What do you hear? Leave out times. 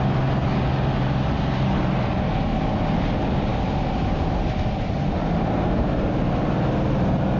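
Small fishing boat's engine running steadily under way, over a constant rush of noise.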